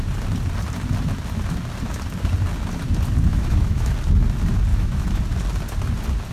Soundscapes > Nature
Heavy Rain and Thunder
Heavy rain with a peal of thunder
Rain, storm, thunder, weather